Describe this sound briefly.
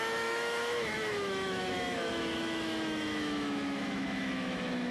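BMW S1000RR inline-four engine heard onboard at racing speed over wind noise.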